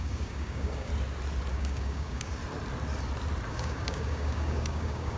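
Tilapia fillets sizzling on a gas grill's grates, a steady hiss with a few faint crackles.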